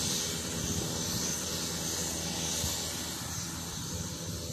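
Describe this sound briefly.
N219 twin-turboprop aircraft's engines running as it taxis on the runway.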